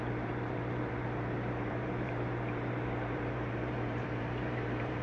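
Steady low hum with a faint hiss behind it, unchanging throughout.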